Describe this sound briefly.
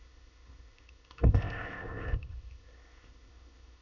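Wooden canoe paddles stroking through calm water beside a skin-on-frame canoe.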